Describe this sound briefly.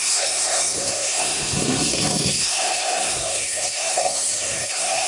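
Angle grinder with a cut-off wheel, its motor running at a steady pitch.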